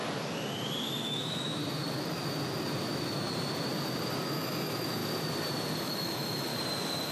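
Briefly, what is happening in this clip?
Modified pulling tractor's cluster of gas-turbine engines running at full power during a pull.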